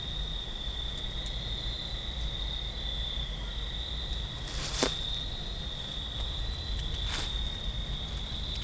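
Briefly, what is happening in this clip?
Steady high-pitched chorus of night insects trilling without a break.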